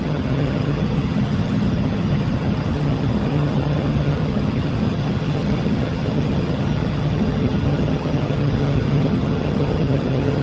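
Steady low engine drone with a constant hum, under wind noise on the microphone.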